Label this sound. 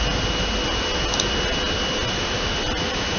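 computer mouse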